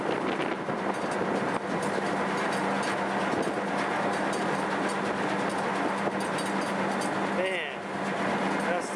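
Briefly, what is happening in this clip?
Steady drone of a car ferry's engines under wind noise on the microphone, with a steady low hum.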